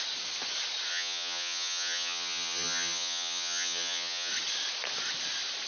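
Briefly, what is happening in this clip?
Summer insects droning in a high, pulsing chorus.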